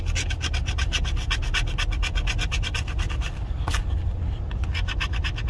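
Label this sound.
scratch-off ticket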